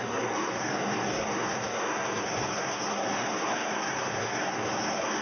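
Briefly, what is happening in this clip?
Puffed corn snack extrusion line running: a loud, steady, even machine noise with no breaks or rhythm.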